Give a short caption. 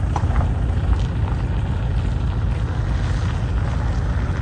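Wind buffeting the microphone outdoors: a steady, fluttering low rumble.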